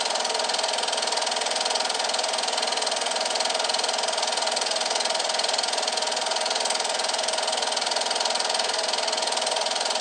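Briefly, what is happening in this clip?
8mm film projector running: a steady mechanical whir with a constant hum.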